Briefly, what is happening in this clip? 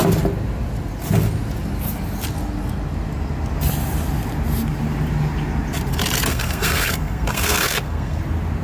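Scattered knocks and scrapes of objects being handled, such as a board shifted over a concrete floor, over a steady low rumble.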